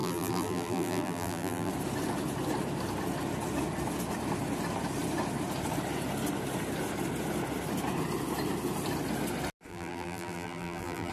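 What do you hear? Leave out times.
Truck-mounted borewell drilling rig running, its engine and drilling machinery giving a steady loud drone with a constant hum.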